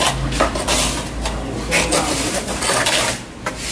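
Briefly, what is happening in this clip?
Pointed steel trowel scraping and smoothing wet cement mortar along the top of a low concrete wall in its form, in many quick strokes with irregular gaps.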